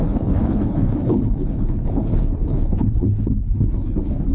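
Wind buffeting the microphone over water rushing along the hulls of a White Formula Whisper sailing catamaran, with three sharp slaps of water against the hull, the loudest a little past the middle. A thin, steady high whine runs underneath.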